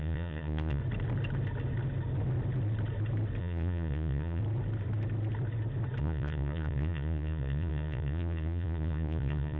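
Steady loud rumble and rattle of a dog-team training rig rolling over a gravel road, with scattered sharp clicks and knocks.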